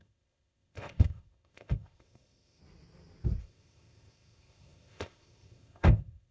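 Volvo XC90 rear door being worked from the inside: the inside handle pulled and the door latch and door clunking, several sharp knocks, the loudest about a second in and near the end, with a faint high whine in the middle. This is the test of the repaired inside opening mechanism.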